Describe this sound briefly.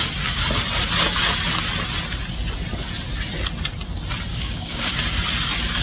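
Chili pepper plant leaves and stems rustling and scraping as gloved hands work through the bushes, in uneven bursts over a steady low rumble.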